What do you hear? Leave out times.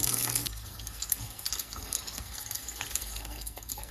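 Breaded chicken nuggets sizzling in hot oil in a cast-iron skillet.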